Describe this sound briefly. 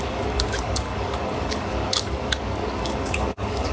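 Close-miked chewing of a crisp beef huoshao flatbread: soft mouth sounds with many small crackly clicks, over a steady low background hum.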